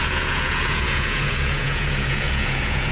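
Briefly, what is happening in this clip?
Propellers and motors of a JT30L-606 30-litre agricultural spraying drone.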